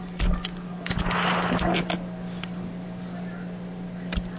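Handling noise as the camera is moved and set down on a table: a sharp knock, a second of rustling and scraping with small clicks, and another knock near the end, over a steady low electrical hum.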